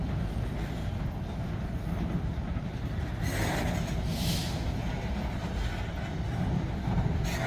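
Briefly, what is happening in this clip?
Freight wagons of a bauxite train rolling past close by: a steady low rumble of wheels on rail.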